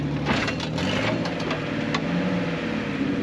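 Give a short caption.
Jeep TJ engine revving up and down several times.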